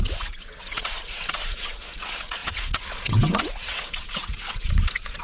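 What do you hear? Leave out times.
Water running and trickling over a concrete slab, with scattered knocks and scrapes of hands at work.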